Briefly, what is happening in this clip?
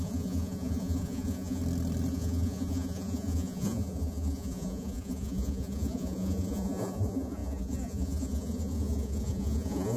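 Two sport motorcycles, one a Suzuki Hayabusa with its inline-four, at a drag-race start line.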